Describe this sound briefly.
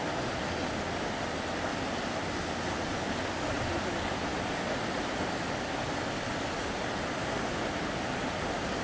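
Steady rushing of flowing river water, an even, unbroken noise.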